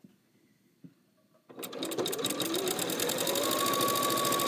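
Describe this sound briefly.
Electric sewing machine stitching binding onto a quilt in three runs, the motor speeding up and slowing down each time.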